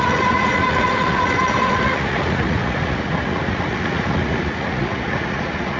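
Wind and riding noise buffeting the microphone of a moving bicycle. A steady high-pitched tone with overtones sounds over it and stops about two seconds in.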